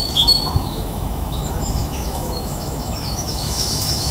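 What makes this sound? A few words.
bird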